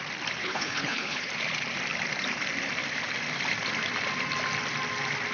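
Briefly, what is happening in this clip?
Water running steadily into a muddy pit, churning where the flow enters.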